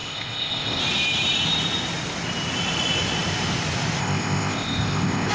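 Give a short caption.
Traffic noise of cars and motorbikes crawling along a waterlogged road, with vehicle horns honking again and again.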